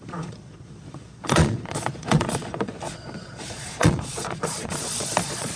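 Plastic speaker grille cover on a Honda Element door trim panel being pressed into place, its clips snapping in with three sharp clicks, followed by scuffing as the hand rubs over the panel near the end.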